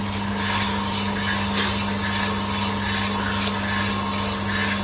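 Small drum coffee sample roaster running mid-roast, before first crack: a steady low hum from its motor and fan, with the rustle of beans tumbling in the drum.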